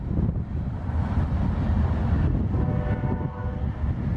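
CSX diesel freight locomotive rumbling past, with one blast of its air horn about two and a half seconds in, lasting about a second.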